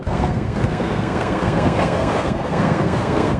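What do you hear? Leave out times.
Surf surging and washing into a sea cave on the coast, with wind on the microphone.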